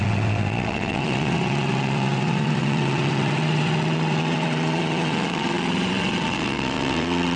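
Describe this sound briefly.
2003 Chevrolet Silverado's stock 5.3-litre V8, with a BTR Stage 4 truck cam and a Flowmaster 40 series muffler, running on a chassis dyno. A high whine climbs slowly in pitch.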